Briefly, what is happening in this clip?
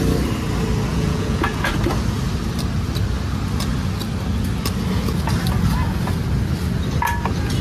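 Steady low rumble of vehicle engines and traffic.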